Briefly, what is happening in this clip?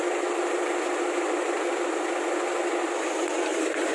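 Mitsubishi Canter truck wheel spun by hand on its drum brake to check the brake shoe adjustment, over a steady background hum.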